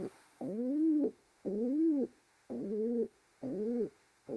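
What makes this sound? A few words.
pigeon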